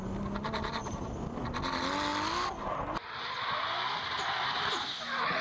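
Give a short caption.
A 500+ hp Nissan 200SX S14 drift car driven hard, its engine revving and its tyres squealing through drifts.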